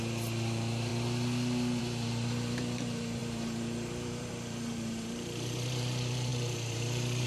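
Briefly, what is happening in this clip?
A motor or engine running steadily, its hum wavering slightly up and down in pitch.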